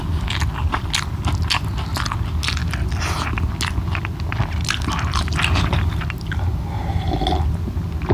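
Close-miked eating sounds of a man eating chicken curry with his fingers: chewing with many wet smacking clicks. A loud, short vocal sound comes near the end.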